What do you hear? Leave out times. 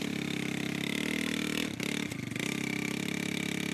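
Honda Foreman 500 ATV's single-cylinder four-stroke engine running just after a top-end rebuild, sounding crisp.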